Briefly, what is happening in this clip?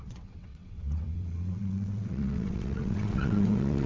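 Older Ford car's engine heard from inside the cabin, running steadily.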